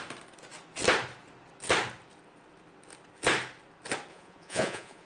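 Styrofoam packing being pried apart and pulled out of a box: about six short, sharp cracking noises roughly a second apart, then a few lighter clicks near the end.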